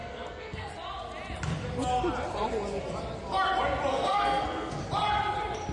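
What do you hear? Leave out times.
Youth basketball game on a hardwood gym floor: the ball bouncing, sneakers squeaking, and crowd chatter echoing in a large hall.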